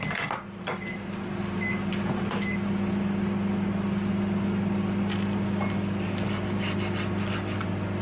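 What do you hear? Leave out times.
A steady electric hum from a running kitchen appliance runs throughout. Over it come knife and handling knocks on a wooden chopping board.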